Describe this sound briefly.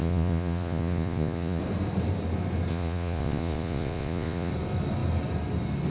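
Inside the cabin of a moving city bus: steady engine and road rumble, the engine note rising and falling as the bus speeds up and slows.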